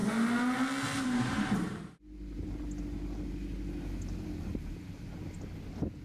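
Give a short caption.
Toyota car engine heard from inside the cabin.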